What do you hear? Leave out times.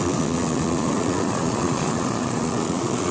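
Continuous roar of hot air balloon equipment at launch: propane burners firing and inflation fans running, steady throughout with small shifts in level.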